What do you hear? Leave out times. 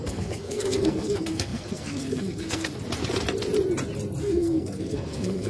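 Several domestic pigeons cooing together in a loft, their low, rolling coos overlapping continuously.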